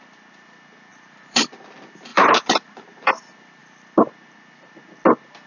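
About eight short, irregular knocks and clinks, three of them in quick succession about two seconds in, as a glass candle jar and other small objects are handled and set down on a wooden dresser.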